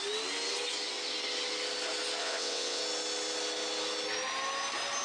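Simplicity heavy-duty upright vacuum cleaner with a motor-bypass motor, switched on and spinning up within about a second to a steady whine over rushing air. Its tone shifts about three-quarters of the way in.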